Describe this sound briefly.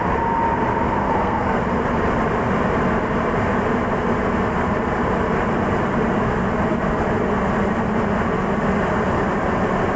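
Running sound inside a Sapporo Municipal Subway 9000-series train on its rubber-tyred wheels, with a steady loud roar.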